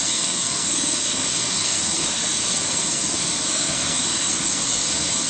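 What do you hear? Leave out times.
Airbus H145 (EC145 T2) helicopter running on the ground, rotor turning: a steady high whine from its twin Arriel 2E turbine engines over the rushing of the rotor.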